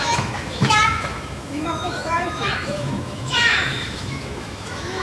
Parents collect their children at the daycare.
Recorded with Zoom H2 internal mice. Some slight wind.